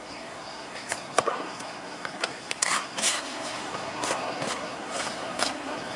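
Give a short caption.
Scattered light clicks and taps of small metal parts being handled and soldered on an aluminium sheet: wire-wound resistor leads, solder wire and the soldering iron tip.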